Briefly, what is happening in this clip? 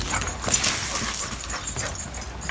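Two dogs playing and scuffling on bare dirt ground: an irregular run of paw scrabbles, light thuds and rustles, with no barking.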